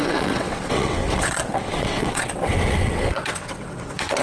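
Hands working around a car's plastic intake manifold: faint rustling and scattered sharp plastic clicks as parts and connectors are handled, with a dull bump about three seconds in and a quick run of clicks near the end.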